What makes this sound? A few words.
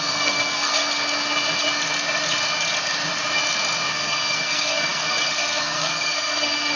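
hand mixer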